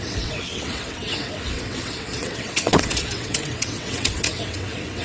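Cast net being gathered up by hand, its lead sinkers clinking and knocking together in a few sharp clicks, the loudest about three seconds in and several smaller ones just after.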